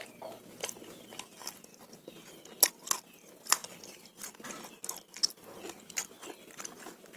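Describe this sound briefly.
Close mouth sounds of a person chewing and biting raw, sun-dried salted snakehead fish, with many sharp, irregular clicks.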